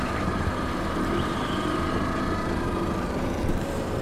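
Boat outboard motor running steadily at low speed: an even low hum with a faint whine above it. A short knock comes near the end.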